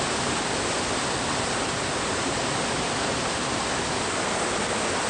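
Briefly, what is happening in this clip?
Mountain valley stream, water rushing steadily, shifting in tone a few times.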